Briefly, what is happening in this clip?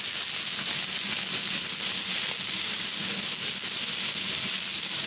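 Thick beef steak sizzling steadily on a hot teppanyaki iron griddle: a high, even frying hiss with a few faint clicks.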